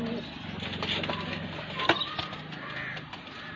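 Domestic pigeon cooing with a low, steady coo, with a couple of faint clicks.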